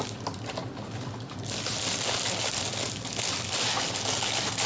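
Plastic wrapper of a honey bun crinkling as it is handled and pushed into its cardboard box, with a few light clicks at first and then dense, loud crinkling from about two seconds in.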